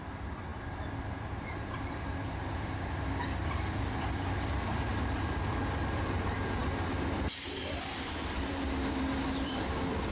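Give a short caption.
A train passing close by.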